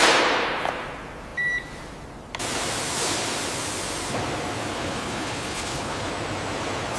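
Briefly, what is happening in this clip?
Factory equipment sounds: a click.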